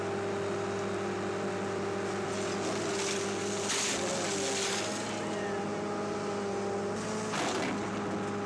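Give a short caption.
Excavator's diesel engine running at a steady speed while its bucket crushes a car body.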